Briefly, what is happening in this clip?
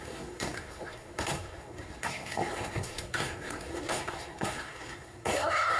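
Metal spatula scraping and clinking against a steel wok while stir-fried crab with egg is mixed, giving quick, irregular clicks and scrapes.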